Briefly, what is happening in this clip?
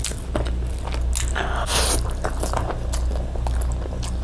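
Close-miked eating: a person chewing and biting into chicken and rice.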